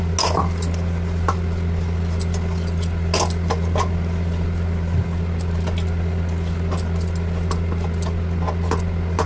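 Dough being kneaded by hand in a stainless-steel bowl: scattered light clinks and taps of bangles and dough against the metal, a second or several apart, over a steady low hum.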